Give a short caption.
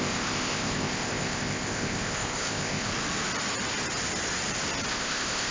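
Loud, steady rushing hiss of airflow and fan noise picked up by a camera riding on a Freewing T-33 Shooting Star electric ducted fan RC jet in flight.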